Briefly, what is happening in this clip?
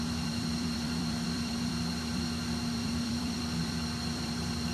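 Automated Locatelli wood lathe running steadily while turning an ash baseball bat: an even machine hum with a constant high whine.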